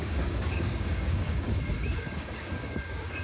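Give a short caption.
Freight train rolling past at close range: a steady low rumble with wheels clattering over the rail joints, and a few brief high wheel squeals.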